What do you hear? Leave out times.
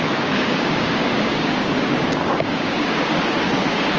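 Waterfall rushing steadily, an unbroken hiss of falling water.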